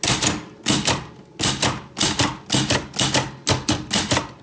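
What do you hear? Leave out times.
Typewriter typing: rapid runs of type strikes and key clacks with short pauses between bursts, over a faint steady hum.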